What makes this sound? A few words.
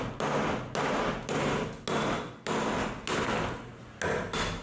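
striking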